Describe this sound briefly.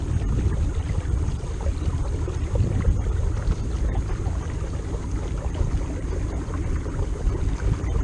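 Kayak moving under a Watersnake T24 electric trolling motor: a low, uneven rumble of water along the hull and wind on the microphone, with a faint steady high whine throughout.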